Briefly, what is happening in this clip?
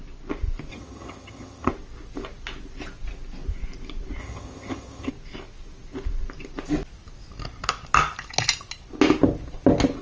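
A person chewing lumps of dry clay close to the microphone: a steady run of small, crisp crunches as the clay breaks between the teeth.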